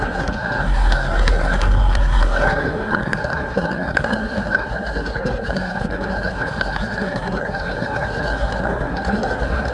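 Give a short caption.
Lambretta scooter's two-stroke engine running steadily while riding, heard from the bike itself.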